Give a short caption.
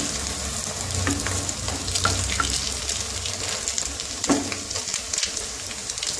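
Batter-coated bread sandwiches shallow-frying in hot oil in a pan.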